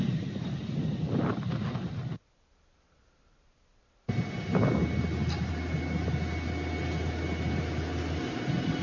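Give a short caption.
Oshkosh Striker ARFF fire truck running, a steady engine rumble heard from outside while its boom and turret are operated.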